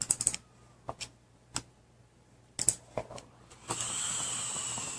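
Several sharp clicks, a quick run of them near the start and a few more scattered after, from the fire button of a vape mod. Then about a second and a half of steady airy hiss as a draw is taken through the freshly rebuilt Kayfun clone atomizer, stopping abruptly near the end.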